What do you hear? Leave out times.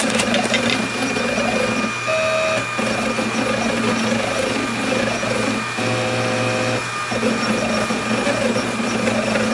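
Stepper motors of a home-built Mendel RepRap 3D printer whining and buzzing as the extruder head moves about printing a plastic part. The tones keep changing pitch and stopping and starting with each move.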